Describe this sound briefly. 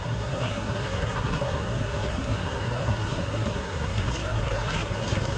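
Chinese diesel heater burning waste oil, running steadily: an even hum from its combustion fan and burner, with a faint steady tone over it and a few light ticks.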